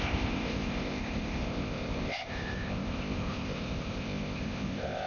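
Steady drone of a vehicle's engine and road noise heard from inside the cab while driving.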